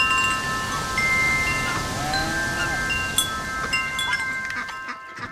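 Chimes ringing: several clear tones struck at irregular moments, each ringing on and overlapping, fading out near the end.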